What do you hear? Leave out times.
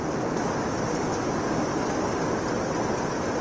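Heavy rain pouring down in a thunderstorm, a steady, even hiss with no thunder claps.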